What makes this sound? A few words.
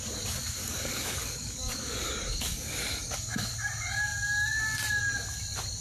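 rooster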